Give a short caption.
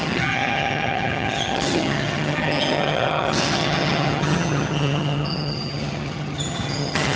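Indoor volleyball rallies in a reverberant sports hall: the ball being struck, with repeated sharp hits, sneakers squeaking on the court floor and players calling out.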